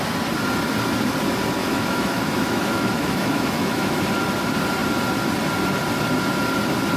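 Steady background hum of a running machine such as a fan, with a faint high whine.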